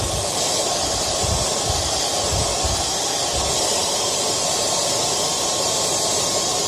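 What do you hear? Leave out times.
Hair dryer blowing steadily, an even rush of air with a faint steady whine. A few brief low bumps come through.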